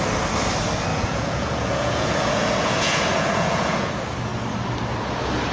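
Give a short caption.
Prevost motor coach's diesel engine and tyres as the bus pulls away and drives off, a steady rumble that slowly fades as it moves away.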